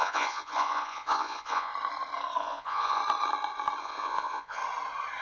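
A person's voice roaring through an empty cardboard paper towel tube, imitating an allosaurus. One long roar breaks off near the end and is followed at once by a shorter second roar that fades away.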